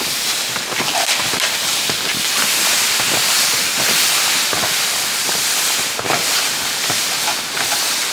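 Snowshoe steps crunching in snow and a sled sliding behind, over a steady high hiss, with two sharp clicks about a second in.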